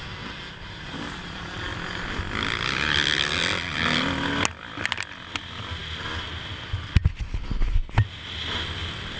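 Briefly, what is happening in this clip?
Suzuki RM250 two-stroke motocross engine heard from on the bike while riding a lap, the engine note rising and falling repeatedly as the throttle is worked through the corners and straights.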